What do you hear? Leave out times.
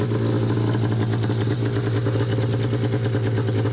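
Engine of an engine-swapped John Deere Gator UTV running loud through a chopped shorty exhaust, holding one steady pitch.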